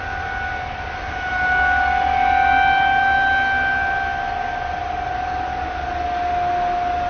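Outdoor tornado warning siren sounding a steady tone for a siren test, its loudness slowly swelling and fading, loudest about two and a half seconds in and again near the end.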